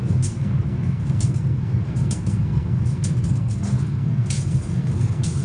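A steady low machine rumble runs throughout. Over it come short scraping swishes, half a dozen or so, as metal rods are set into the moulding sand.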